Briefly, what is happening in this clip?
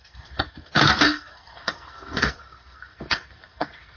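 Knocks, clatters and cardboard scraping as a washing machine trolley stand with plastic rollers is handled in its cardboard box.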